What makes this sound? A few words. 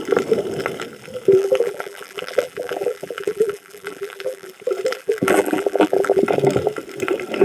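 water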